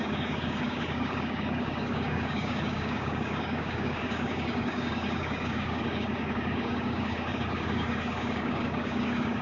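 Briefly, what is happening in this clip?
Demolition excavator's diesel engine running steadily as its long boom pulls apart a brick building, with scattered knocks of falling debris.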